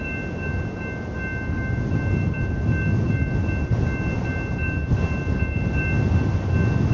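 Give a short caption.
Low rumble of an approaching freight train with a railroad crossing warning bell ringing in a steady, evenly repeating high tone.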